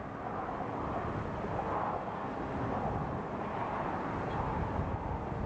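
Distant double-stack container freight train rolling along curving track, a steady rumble of wheels on rail.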